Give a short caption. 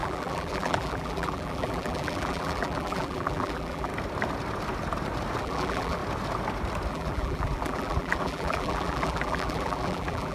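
Steady rain falling at night: an even hiss with scattered sharp ticks of single drops landing.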